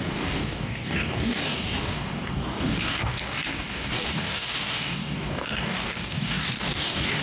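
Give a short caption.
Leaves and small branches rustling and snapping close by as a tree climber moves through dense foliage. Irregular clicks and crackles and a few short rustling rushes sit over a steady low rumble.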